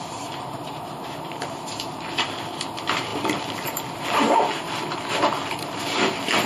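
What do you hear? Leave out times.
Spirit box sweeping through radio stations.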